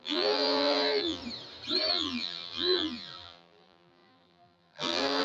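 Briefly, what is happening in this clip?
Electric pressure washer's pump motor cutting in and out as the trigger is squeezed and released.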